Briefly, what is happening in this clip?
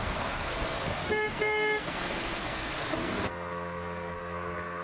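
Yamaha 200 hp outboard motor running at speed on a moving boat.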